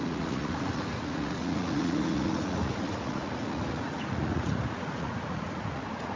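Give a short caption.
Steady road traffic noise.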